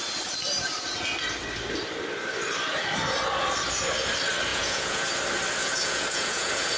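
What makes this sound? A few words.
scooter engine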